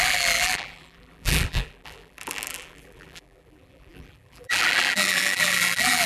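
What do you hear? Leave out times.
Cordless drill motor whining in several short trigger bursts as it drills a small hole through a board, the pitch bending as the bit bites.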